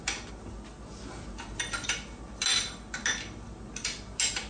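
Irregular metallic clinks and clanks of hand tools on metal as bolts on the rear turbocharger of an RB26DETT engine are loosened, the loudest clank about two and a half seconds in.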